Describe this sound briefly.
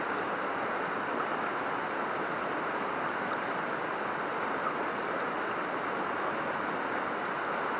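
Shallow river water babbling steadily over rocks and riffles.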